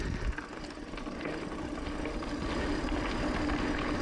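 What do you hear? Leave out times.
Mountain bike rolling downhill on a dirt and loose-gravel track.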